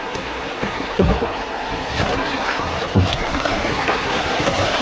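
Kayak paddling on river water: steady splashing and running water, with two stronger paddle splashes about two seconds apart.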